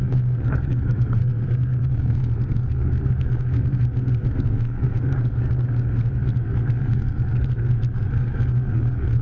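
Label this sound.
car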